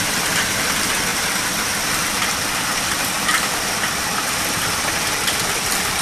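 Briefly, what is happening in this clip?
Torrential rain in a thunderstorm: a steady hiss of rain pouring down.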